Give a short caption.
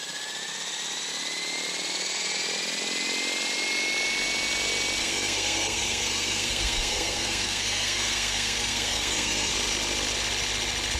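Align T-Rex 700L Dominator electric RC helicopter spooling up.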